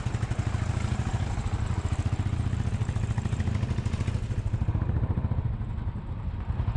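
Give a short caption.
Royal Enfield Bullet's single-cylinder engine running at low road speed, a rapid even thudding beat, heard from the rider's seat on a rough gravel road.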